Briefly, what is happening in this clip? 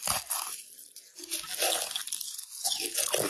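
Close-up crunching of freezer frost and humidifier frost: chewing of the frost and fingers digging through it in a bowl, in many irregular sharp crunches.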